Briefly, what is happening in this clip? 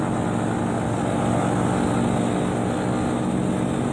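Motorcycle engine running steadily under way.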